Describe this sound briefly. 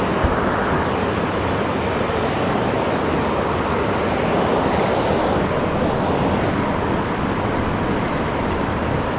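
Shallow, rocky river running steadily through a riffle: an even, unbroken rush of water.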